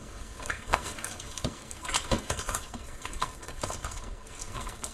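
Hands squeezing and kneading raw pork belly in a wet marinade in a stainless steel bowl: a steady run of irregular wet squelches and slaps.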